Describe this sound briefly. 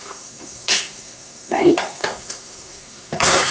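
A teaspoon scraping and clinking against a Thermomix's stainless-steel mixing bowl as soft margarine is spooned in. It makes a run of light taps and clinks.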